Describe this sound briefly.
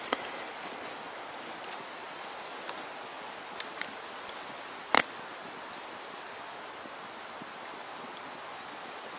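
Steady rustle of wind through the trees, with scattered sharp pops and snaps from a small wood campfire.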